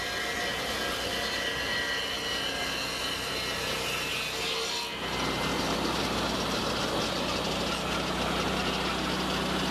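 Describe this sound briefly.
Lucas swingblade sawmill cutting lengthwise through a log: the mill's engine runs steadily under load while the circular blade saws through the wood.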